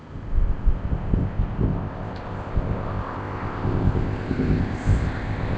Sound effects > Vehicles
Outdoor recording of a passing car on Malminkaari Road in Helsinki. Captured with a OnePlus 8 Pro using the built‑in microphone.
car, traffic, vehicle